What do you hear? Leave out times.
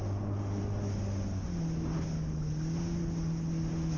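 Jet ski engine running under way across a choppy sea, with a steady rush of water.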